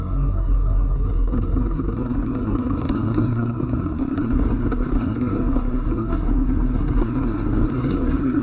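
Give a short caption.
Kart engine running on track, heard from on board the kart, its pitch rising and falling with the throttle through the corners.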